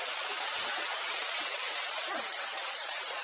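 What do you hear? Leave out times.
Shallow stream water rushing over rocks, a steady hiss.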